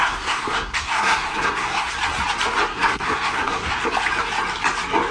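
Wooden fork scraping and swishing around the bottom of a wooden salad bowl, stirring a thin oily dressing in quick, continuous strokes with small clicks.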